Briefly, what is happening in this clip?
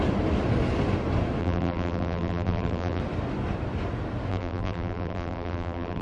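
Spirit of Queensland diesel tilt train pulling out and rolling past the platform: a steady rumble and clatter of carriages over the rails.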